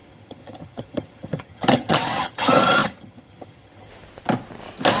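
Cordless drill backing out the cover screws of a Honda EU20i generator's plastic casing: one run of about a second with a steady whine, a little past one and a half seconds in, and another starting near the end. Light clicks and knocks come before the first run.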